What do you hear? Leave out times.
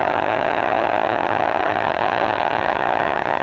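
Airbus A380 taxiing with its four jet engines at low taxi power, a steady engine rush and whine.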